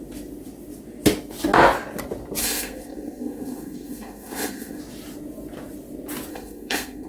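A few sharp knocks and clicks from handling a gas stove and the glass pot on its hob, the loudest about one and a half seconds in, with a faint steady hum underneath.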